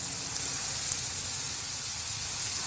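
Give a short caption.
Vegetables sizzling steadily in hot oil in a wok as they are tipped in, a pinakbet sauté of string beans, eggplant and bitter melon.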